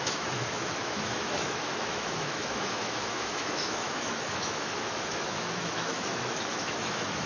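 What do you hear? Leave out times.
Steady, even hiss of room background noise.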